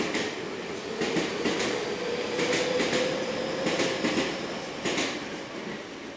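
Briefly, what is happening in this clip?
Tokyu 5000 series electric train pulling out and accelerating: the whine of its inverter-driven traction motors rises steadily in pitch, while the wheels click over rail joints in quick groups.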